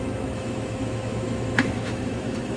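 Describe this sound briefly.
1974 Monarch Model 80 engine lathe running under power: a steady hum with one constant tone from the spindle drive and gearing. Several sharp clicks come through it, from the carriage apron levers being worked.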